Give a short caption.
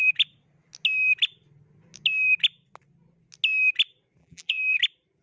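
Caged prenjak calling energetically.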